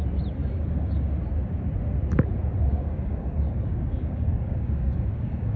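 City street ambience: a steady low rumble of traffic and wind on the phone's microphone, with faint bird chirps and a single sharp click about two and a half seconds in.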